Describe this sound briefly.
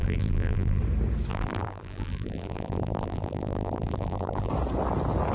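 Car engine droning steadily as it drives over desert sand, heard from inside the cabin with a few short knocks and bumps.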